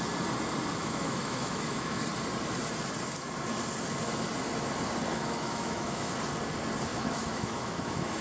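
Case IH Axial Flow 5140 combine running steadily while harvesting: the diesel engine and threshing machinery make a continuous mechanical drone, with a few faint steady whining tones.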